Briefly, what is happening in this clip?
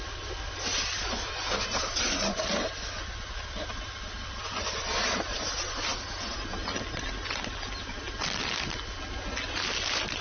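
Rustling and scraping of foam packing and cardboard as a CRT computer monitor is unpacked from its box, in a series of short irregular bursts over a steady low hum.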